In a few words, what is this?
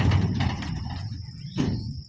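sliding gate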